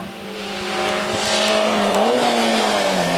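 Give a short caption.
Peugeot 106 slalom car's four-cylinder engine revving hard and easing off again and again as it weaves through cones, its pitch climbing and falling with throttle and gear changes.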